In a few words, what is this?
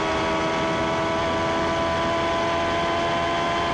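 racing car engine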